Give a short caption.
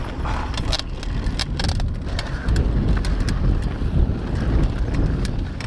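Mountain bike riding down a rough dirt trail, recorded from a camera on the rider: steady wind buffeting on the microphone and tyres on dirt, with frequent sharp clicks and rattles from the bike over bumps.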